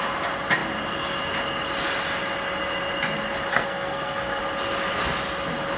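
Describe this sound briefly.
Meat-processing and packing-line machinery running.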